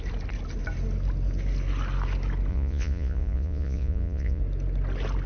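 Water splashing and dripping as a person wades through shallow water carrying a wet gill net, with a few separate splashes. Under it a steady low rumble grows louder about a second in.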